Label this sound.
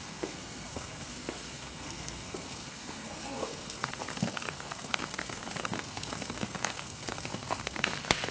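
rain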